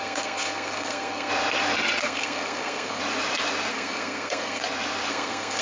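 Metal kitchen tongs clicking and tapping against a metal pot and a plastic colander as boiled pieces are lifted out, a handful of light, separate clicks over a faint steady hum.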